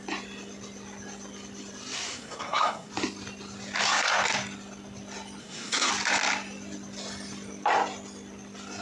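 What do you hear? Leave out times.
Short scraping and rustling noises of powdered spices being spooned from their containers into a pan of buttermilk.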